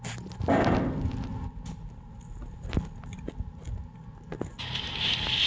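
Knocks and clicks of tools and metal parts being handled during an oil change. The loudest is a sharp knock with a short ring about half a second in, followed by a sharp click in the middle. A steady hiss begins about four and a half seconds in.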